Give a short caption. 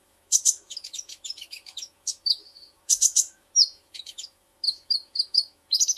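Male Van Hasselt's sunbird (purple-throated sunbird, the 'kolibri ninja' of Indonesian bird keepers) singing hard: quick runs of thin, high chirps and twitters, one burst after another with short pauses between.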